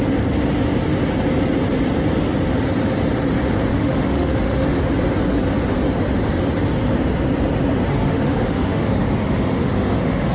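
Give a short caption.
Gantry-mounted air dryers of a WashWorld Razor Edge touchless car wash running, a loud steady rush of blown air over a low hum, heard from inside the car.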